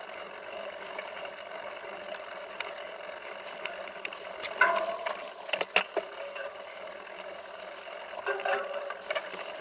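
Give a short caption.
Mountain bike rolling over a rough, leaf-covered dirt trail: a steady rattle and clatter of the bike's chain and frame.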